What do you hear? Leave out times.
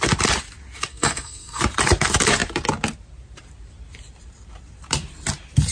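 A deck of tarot cards shuffled by hand.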